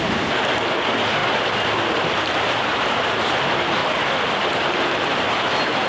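Shallow river water rushing steadily over low weir steps. The sound swells slightly about half a second in and then holds even.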